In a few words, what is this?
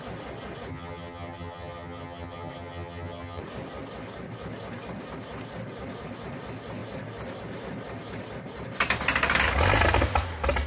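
tractor engine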